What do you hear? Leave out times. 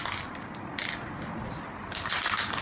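Aerosol spray paint can spraying in bursts.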